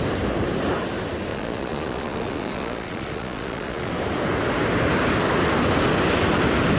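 Ocean surf breaking and washing up the beach, with wind on the microphone; the wash grows louder about halfway through.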